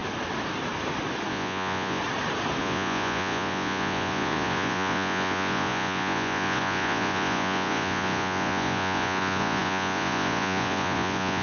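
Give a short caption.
Muddy creek in flood rushing past a low footbridge: a steady wash of fast-moving water.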